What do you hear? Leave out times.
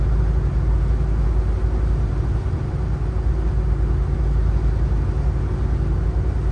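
Power boat engine running steadily, strongest in the low end, with a steady hum and no change in speed.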